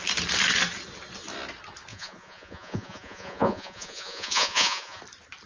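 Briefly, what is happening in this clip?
Close-up eating sounds: fingers squishing and mixing rice and curry on a banana leaf, with chewing and lip smacks.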